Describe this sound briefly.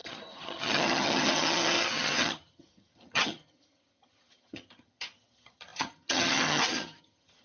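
Cordless impact driver running in four bursts.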